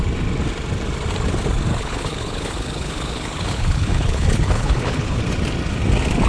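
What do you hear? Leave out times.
A vehicle on the move, its engine noise mixed with wind rumbling on the microphone.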